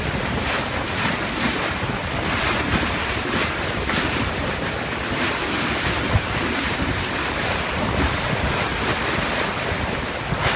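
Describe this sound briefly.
Wind buffeting the microphone in gusts over water rushing and splashing past a moving motorboat.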